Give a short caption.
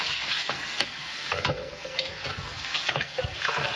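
Kitchen tap running into a washing-up bowl of water while dishes are scrubbed with a sponge, with frequent knocks and clinks of crockery.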